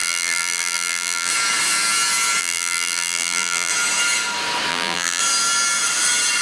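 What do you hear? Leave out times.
GZK4240 double-column automatic band saw cutting metal bars: the blade gives a steady, loud, high-pitched ringing whine made of several tones.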